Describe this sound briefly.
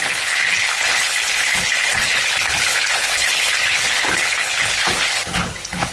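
Breaded chicken pieces sizzling as they shallow-fry in hot fat in a nonstick pan, with sharp clicks of tongs against the pan as the pieces are turned.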